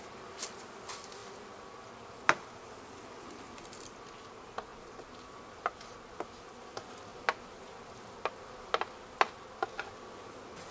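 Honeybees buzzing around open hives in a steady hum, with scattered sharp clicks and knocks from wooden hive frames being handled, the loudest about two seconds in.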